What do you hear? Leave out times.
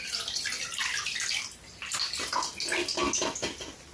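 Salt-and-spice brine poured from a stainless steel pot into a plastic tray of trout, splashing and trickling faintly and unevenly into the liquid already there.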